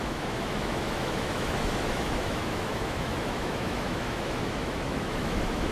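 Wind blowing steadily, an even rushing noise without gusts or breaks.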